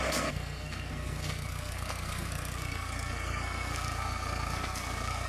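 Mahindra Arjun 555 DI tractor's diesel engine idling steadily, after louder working engine noise that drops off about half a second in.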